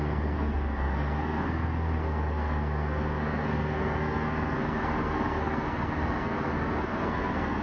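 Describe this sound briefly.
Light aircraft's engine and propeller droning steadily in the cockpit over a rush of air.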